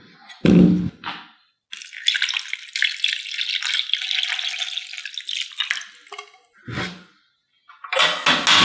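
Raw potato chunks dropping into an empty non-stick pan with two heavy thuds, then water poured over them for about four seconds. A short knock follows, and near the end a clatter runs into a steady noise as the cookware goes to the gas stove.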